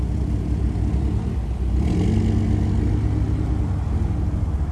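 Car engine running with a deep, steady rumble, growing a little louder and higher about two seconds in.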